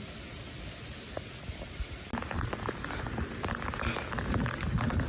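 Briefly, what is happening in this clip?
Heavy rain pouring steadily onto pavement and leaves.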